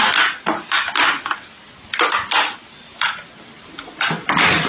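Large plastic jug of beer handled in the hands: a string of sharp clicks, knocks and crinkles from the plastic, then a longer sloshing rush near the end as the jug is swung up to drink.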